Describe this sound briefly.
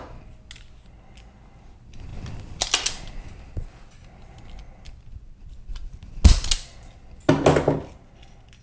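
Hand tools working on battery leads: a wire stripper and crimper snapping and clicking, about five sharp snaps with handling noise between.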